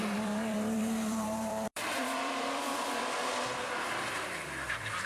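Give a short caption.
Hill-climb race cars at full throttle up a twisty road, one after another: engines rev high and fall away again and again with gear changes and braking for the bends, with some tyre squeal.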